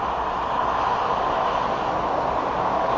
Goss - Grove, Boulder, CO, USA - Bedroom Window